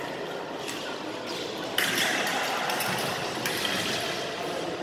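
Foil fencing bout: footwork on the hall floor and a few sharp knocks over general hall noise, which grows louder about two seconds in.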